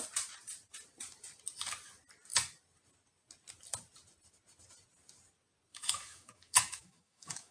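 Hands handling cotton fabric and small strips of clear tape over a plastic embroidery hoop: scattered soft clicks and short scratchy rustles, with two sharper taps about two and a half and six and a half seconds in.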